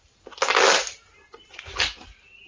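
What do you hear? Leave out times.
A camouflage pistol holster being handled.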